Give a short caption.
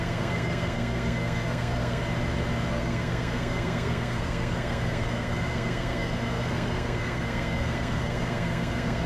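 Steady machine hum with a faint high whine over an even hiss.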